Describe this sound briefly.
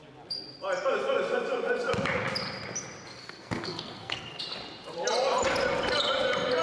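Basketball game play on an indoor court in an echoing sports hall.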